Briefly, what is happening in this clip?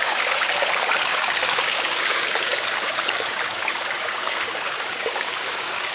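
Small forest stream flowing.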